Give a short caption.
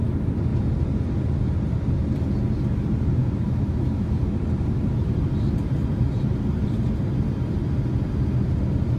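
Airbus airliner cabin noise in flight: a steady low rumble of engines and airflow heard from inside the cabin, with a faint steady hum above it.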